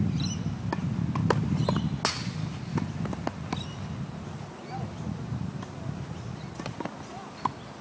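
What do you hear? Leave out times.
A tennis rally.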